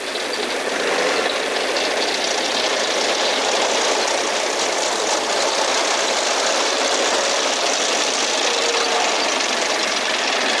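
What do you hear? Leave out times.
Tanks on the move.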